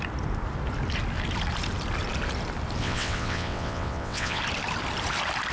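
Icy water sloshing and splashing in a hole cut in the ice as a person shifts and moves in it, with small irregular splashes that grow busier and louder near the end.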